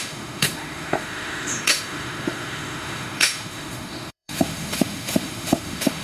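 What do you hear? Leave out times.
Cleaver chopping garlic on a wooden chopping board: scattered sharp knocks.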